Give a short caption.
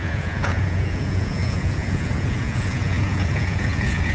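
A car engine idling: a steady low rumble.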